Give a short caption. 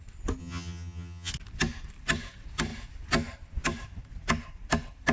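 Machete chopping into a green bamboo pole.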